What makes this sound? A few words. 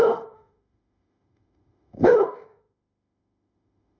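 dog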